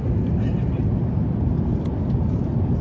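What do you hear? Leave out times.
Steady low rush of an Airbus A350-900 airliner cabin in cruise, engine and airflow noise.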